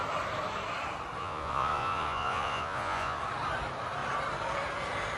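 A flock of caged ready-to-lay pullets clucking and calling together, a steady dense chatter of many hens with scattered higher calls standing out.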